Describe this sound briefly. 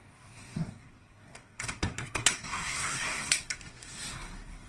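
Hard plastic Lego Duplo pieces clicking and scraping as they are handled and fitted on the baseplate.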